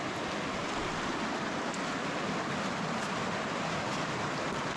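Shallow creek rushing over rocks: a steady rush of water, with a few faint clicks.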